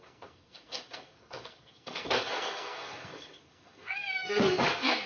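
A cat meows: one long meow that rises and falls about four seconds in. Before it come the clicks, a sharp knock and rustling of the front door being unlocked and opened, and loud knocks follow the meow.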